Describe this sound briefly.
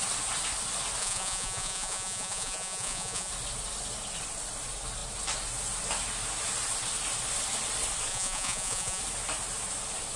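Chopped onion and capsicum sizzling hard in hot oil in a kadai, a steady hiss that slowly eases off as they fry.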